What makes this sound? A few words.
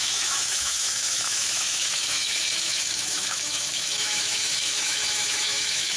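frying fish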